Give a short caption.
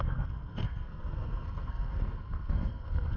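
Jeep driving slowly over a rough dirt road: a steady low rumble of engine and tyres, with wind buffeting the outside-mounted microphone and scattered knocks and rattles over the bumps.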